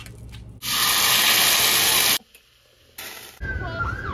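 A loud rushing noise for about a second and a half. Then, about three and a half seconds in, an emergency-vehicle siren starts, its pitch sweeping up and down.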